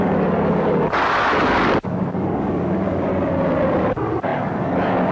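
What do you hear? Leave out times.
A single-engine fighter's piston engine running loud in a dive, its pitch gliding up and down, with several abrupt cuts in the sound.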